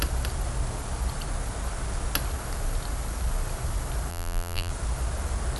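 Fingers handling a raw salmon sashimi slab and shredded white radish on a ceramic plate, giving a few short, sharp, scattered clicks over a steady low hum.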